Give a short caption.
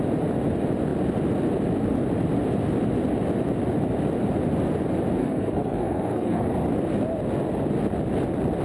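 Paramotor trike's engine and caged propeller running steadily in flight, mixed with heavy wind rush on the exposed microphone.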